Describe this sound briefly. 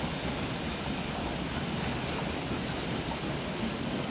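Steam locomotive moving slowly with a steady loud hiss of steam blowing from its open cylinder drain cocks.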